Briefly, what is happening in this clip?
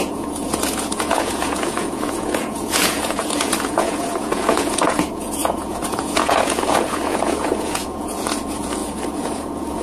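Dyed gym chalk blocks crushed and crumbled between the fingers: dense, irregular crunching and crackling.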